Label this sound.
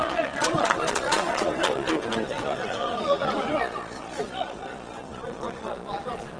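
football players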